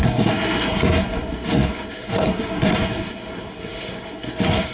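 Plastic shovel scraping and scooping loose dirt in a string of uneven strokes, the loudest about a second in.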